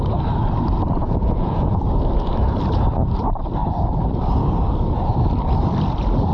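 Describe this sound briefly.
Seawater rushing and splashing over a bodyboarder's GoPro at the surface, with wind buffeting the microphone.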